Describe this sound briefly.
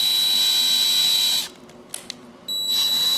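DeWalt 20V MAX cordless drill running a tiny bit into a 3D-printed plastic part, with a steady high-pitched motor whine.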